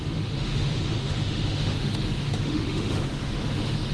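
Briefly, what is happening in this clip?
Steady rush of airflow around a glider's canopy, heard from inside the cockpit on the landing approach.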